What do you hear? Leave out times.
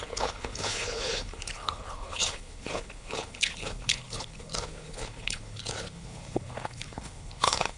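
Close-miked biting and chewing of crunchy unripe green mango dipped in chili salt: a dense, steady run of crisp crunches and chews.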